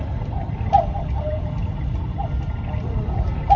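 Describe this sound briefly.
Clock ticking.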